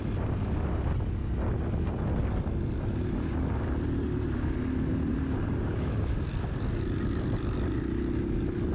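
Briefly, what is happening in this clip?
Single-cylinder four-stroke dirt bike engine running under way, its note stepping up and down several times with throttle and gear changes.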